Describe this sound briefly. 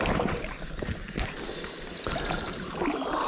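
Water splashing and churning as a hooked trout fights in shallow river water.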